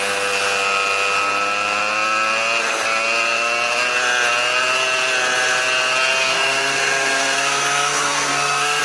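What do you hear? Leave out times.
Go-kart engine running hard through a lap, heard from on board.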